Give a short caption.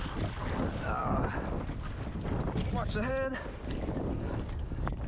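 Wind buffeting the microphone and water sloshing around a capsized Laser dinghy as it is being righted. A few short vocal sounds break through.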